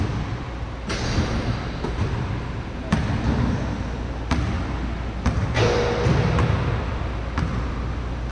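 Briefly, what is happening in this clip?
A basketball dribbled and bounced on a hard court: sharp thuds at uneven intervals, over a steady low rumble.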